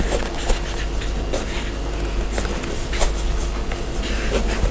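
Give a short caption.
Soft rustling and scattered light clicks of a crochet hook working t-shirt yarn, stitch after stitch, over a faint steady low hum.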